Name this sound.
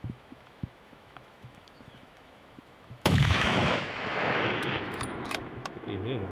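rifle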